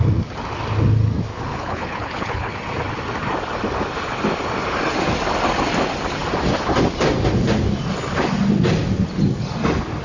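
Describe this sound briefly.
Motorcycle riding through slow city traffic: the engine running at low speed under steady road and wind noise.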